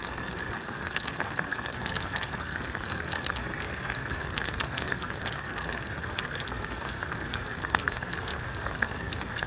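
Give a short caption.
Steady heavy rain falling, with a dense patter of close drop hits.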